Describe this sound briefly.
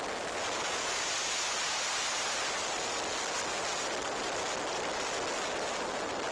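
Steady, loud rush of wind and rough sea heard from the open deck of a car ferry in choppy water.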